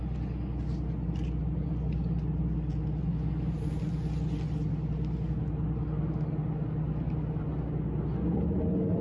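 Low, steady rumble of a passing Great Lakes freighter's engine and machinery. It grows louder about eight and a half seconds in.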